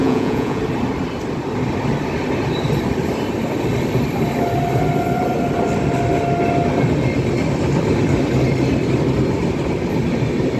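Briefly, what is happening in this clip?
A passenger express train passes close by.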